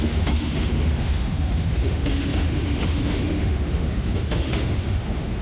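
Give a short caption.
JR 205 series electric commuter train running past close by.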